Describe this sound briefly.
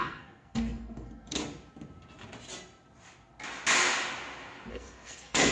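Thin sheet-metal signs and a wire drying rack being handled: a run of sharp metallic knocks and clatters.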